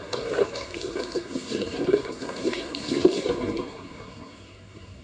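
Water running from a tap into a sink for about four seconds, starting abruptly and fading out, followed by a single sharp click near the end.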